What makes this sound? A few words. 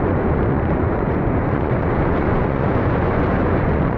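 wind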